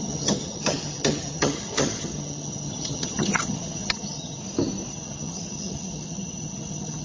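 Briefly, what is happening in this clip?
Forest insects droning in a steady high tone.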